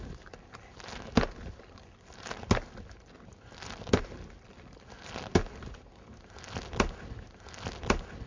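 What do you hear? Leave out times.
An 8-pound axe chopping into a roof with steady, easy swings, the back half of the blade striking so the head does not bury itself.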